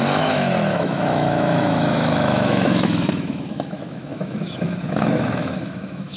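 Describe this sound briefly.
Yamaha XVS1300 V-twin running through a modified exhaust whose internals have been partly removed inside the original casing, giving a deep, throaty note.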